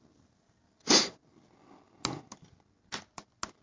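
Computer keyboard keystrokes: a single click a little after two seconds, then a quick run of sharp key clicks near the end. A short rushing noise, louder than the keys, comes about a second in.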